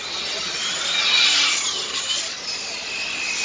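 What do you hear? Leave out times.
Several radio-controlled model race cars running laps, their small engines giving a high-pitched whine that rises and falls as they accelerate and brake.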